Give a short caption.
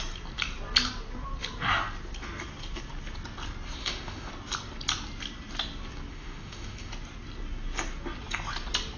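Close-up mouth sounds of a person chewing chili-coated octopus: irregular wet clicks and smacks.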